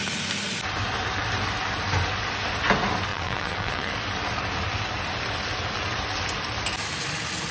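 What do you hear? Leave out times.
Chicken livers and onions sizzling steadily in a frying pan, with a few sharp clicks of a metal spoon against a ceramic bowl as tomato paste is stirred into water.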